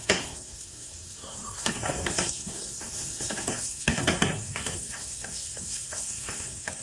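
Sliced onion and garlic sizzling in hot oil in a frying pan, with a spatula scraping and knocking against the pan as the onion is stirred while it softens.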